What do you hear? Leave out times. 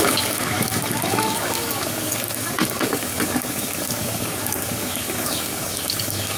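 Batter fritters deep-frying in a wide metal wok of hot oil.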